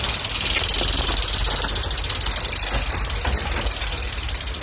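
Bicycle freewheel hub ticking rapidly and evenly as the gravel bike coasts, slowly getting fainter.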